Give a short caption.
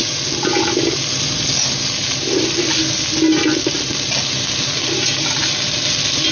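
Chopped okra tipped into a hot pan of frying onion and tomato and stirred with a perforated steel ladle: oil sizzling steadily under the scrapes and clinks of the ladle on the metal pan.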